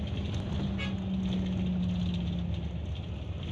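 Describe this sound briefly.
Bus engine and road noise heard from inside the moving bus.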